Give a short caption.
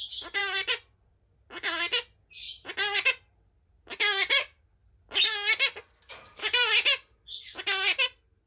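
Monk parakeet (Quaker parrot) vocalizing.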